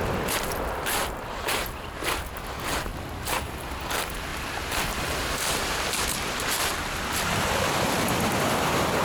內埤灣, 南方澳, Su'ao Township - Sound of the waves
Sound of the waves, At the beach
Zoom H6 MS+ Rode NT4
Yilan County, Taiwan